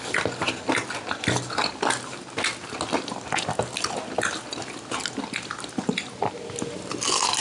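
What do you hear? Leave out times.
People biting and chewing crisp deep-fried samosas close to the microphone: irregular sharp crunches of the fried pastry.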